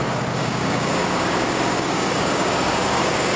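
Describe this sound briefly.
Large Caterpillar diesel generator sets running steadily, a loud, dense drone made of many engine tones with a thin high whine above them.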